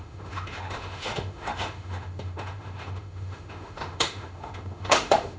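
Laptop keys clicking: a few faint taps, then three sharp clicks in the last two seconds, the last two close together, over a quiet room's steady low hum.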